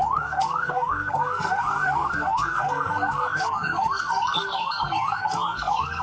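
Police car siren in a fast yelp, its pitch sweeping up and down about three times a second.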